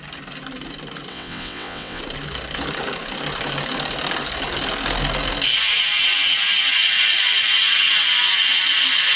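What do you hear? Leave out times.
Novatec Jetfly rear hub's freehub pawls clicking while the wheel coasts.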